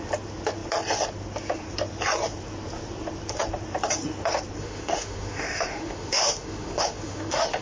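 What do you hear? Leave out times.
A flat metal spatula scraping and tapping against a metal kadhai while stirring a thick, sticky mixture of jaggery syrup and ground roasted chana and peanuts.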